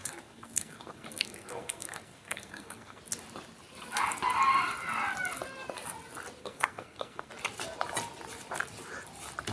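Close-miked mouth sounds of eating kochuri with chickpea and potato curry: chewing, biting and small wet clicks and smacks. About three and a half seconds in there is a louder stretch of a second or two with a pitched, squeaky edge.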